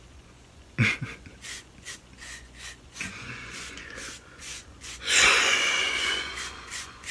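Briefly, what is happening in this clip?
Handling noise: a run of small clicks and taps.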